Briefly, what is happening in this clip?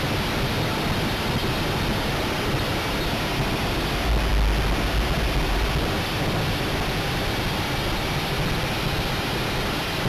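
Coal-fired cog railway steam locomotive heard from inside its cab: a steady, loud roar and hiss that overloads the recording.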